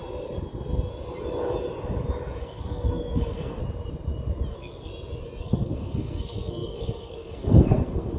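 Small radio-controlled model plane flying overhead, its motor and propeller giving a steady hum, over wind rumbling on the microphone with a louder gust about seven seconds in.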